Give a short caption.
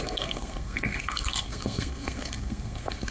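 Close-miked chewing of gum.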